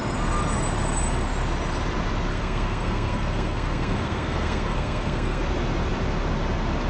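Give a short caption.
Semi truck heard from inside its cab while driving slowly: a steady diesel engine hum mixed with road noise.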